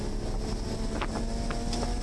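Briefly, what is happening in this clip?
BMW track car's engine heard from inside the cabin while lapping, under heavy road and wind noise. Its pitch climbs steadily in gear and drops back several times at shifts and braking.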